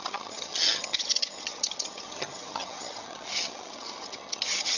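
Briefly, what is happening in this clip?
Block of cream cheese being pulled from its cardboard box and unwrapped from its foil: crinkling and rustling of foil and paperboard in irregular bursts.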